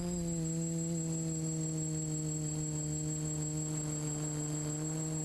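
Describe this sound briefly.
Seeker 450 multirotor drone's electric motors and propellers droning steadily in flight, heard close up from the onboard camera, with a constant high whine above the hum.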